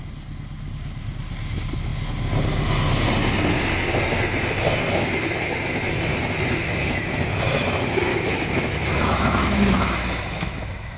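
Diesel-hauled passenger train passing close at speed: the locomotive's low engine rumble as it approaches, growing into a loud rush and ringing of the coaches' steel wheels on the rails, then fading near the end as the train moves away.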